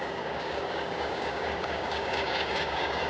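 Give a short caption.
Freight train led by an ALCO C425 diesel locomotive running past, a steady rumble of engine and wheels on the rails.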